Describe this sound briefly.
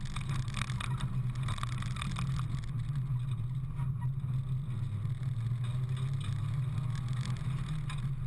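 Mazda Miata's four-cylinder engine driven hard, its pitch rising and falling again and again as the car accelerates and slows through an autocross course, heard from inside the open cockpit.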